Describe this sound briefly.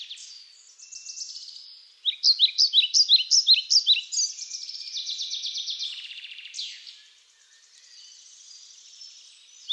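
A small bird singing.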